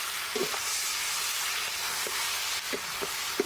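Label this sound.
frying food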